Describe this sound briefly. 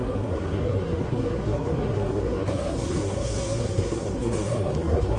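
Cab noise of a Siemens EuroSprinter class 120 electric locomotive running with a heavy freight train: a steady whine over the rumble of the running gear.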